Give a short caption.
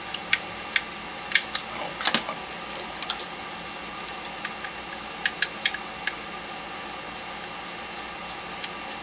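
Small screwdriver working the screws out of a plastic power-tool battery pack housing and handling the case: scattered light clicks and taps of metal on plastic, over a steady background hum.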